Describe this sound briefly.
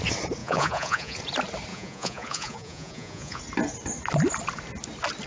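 Hooked skimmer bream splashing at the water's surface beside a landing net: a handful of short, separate splashes and plops.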